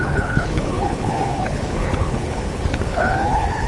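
A domestic cat meowing faintly twice: a short call near the start and a longer call with a slight upward lilt near the end.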